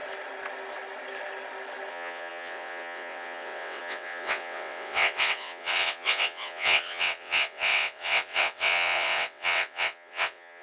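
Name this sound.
ratchet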